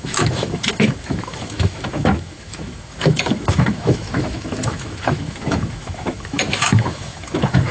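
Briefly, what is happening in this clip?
Irregular knocks and clicks of rod, reel and deck gear being handled on a fishing boat at sea.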